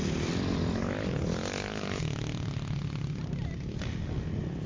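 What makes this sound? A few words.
dirt bike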